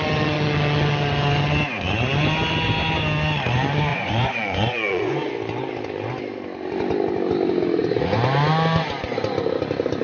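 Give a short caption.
Two-stroke gasoline chainsaw held at full throttle while cutting into a large felled tree trunk, the engine dropping off and revving back up several times as the throttle is released and squeezed again.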